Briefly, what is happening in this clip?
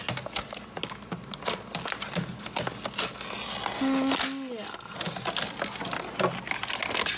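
Clear plastic blister packaging and a cardboard insert being handled and pulled apart.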